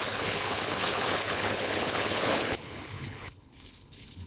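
Hot baklava crackling and sizzling as cool sugar syrup is poured over it, a loud dense hiss. It cuts off suddenly a little under three seconds in, leaving a much quieter hiss.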